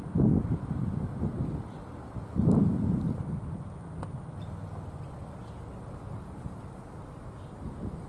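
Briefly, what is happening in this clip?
Diesel freight locomotives G512 and VL360 running with a steady low engine drone.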